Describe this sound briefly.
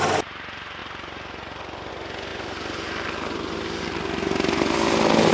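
AH-64D Apache Longbow helicopter's twin turboshaft engines and rotors.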